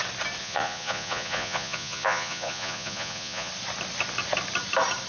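Chef's knife chopping fresh parsley on a wooden chopping board: light taps with three louder knocks spread through, over the steady sizzle of mushrooms and chorizo frying in hot pans.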